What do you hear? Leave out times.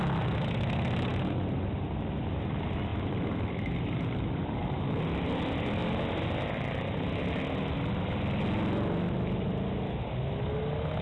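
Several motorcycle engines running and revving as a procession of bikes rolls past, pitches rising and falling.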